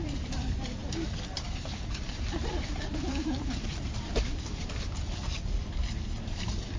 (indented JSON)
{
  "title": "gravel path, Ginkakuji gardens - walkers",
  "date": "2014-11-02 15:12:00",
  "description": "steps gardens sonority",
  "latitude": "35.03",
  "longitude": "135.80",
  "altitude": "96",
  "timezone": "Asia/Tokyo"
}